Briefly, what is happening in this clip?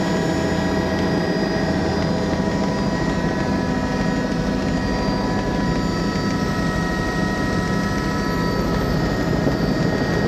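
Helicopter in flight heard from inside the cabin: a loud, steady engine and rotor drone with several high, steady whining tones over it.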